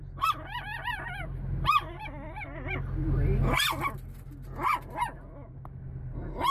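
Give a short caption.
Small long-haired terrier-type dog barking and yipping in quick high-pitched runs at the windscreen wipers, over the steady low hum of the moving car.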